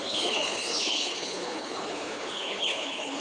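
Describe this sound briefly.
Small birds chirping and calling, with many short high chirps and quick pitch glides overlapping throughout.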